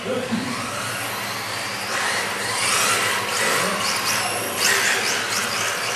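Radio-controlled model cars' motors whining, the pitch rising and falling over and over as the cars speed up and slow down around the course.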